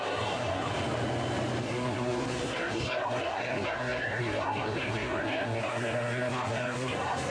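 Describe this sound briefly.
Several dirt-track sport modified race car engines running at low revs in a slow-moving pack, a steady low hum, with spectators talking close by.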